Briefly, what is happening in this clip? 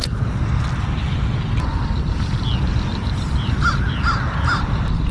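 Crows cawing several times, over a steady low rumble.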